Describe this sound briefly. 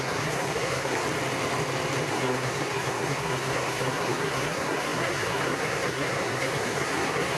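Blendtec blender motor running loud and steady at high speed, churning a thick mix.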